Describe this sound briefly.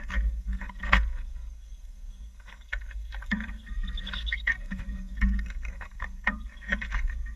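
Small birds pecking and shuffling seed in a tray feeder right beside the microphone.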